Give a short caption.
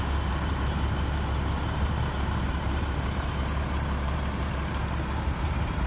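A fire hose jetting water over the low rumble of an engine.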